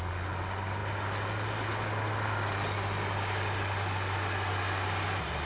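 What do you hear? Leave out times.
Heavy diesel engine of a crawler bulldozer running hard and steadily under load.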